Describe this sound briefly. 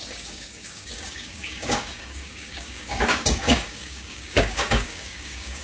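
Tap water running into a kitchen sink.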